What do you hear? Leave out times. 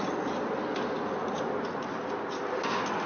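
Metal clicks and clunks from a T-handle spark plug wrench as it is turned and its sliding bar is repositioned in the spark plug well: a few sharp knocks.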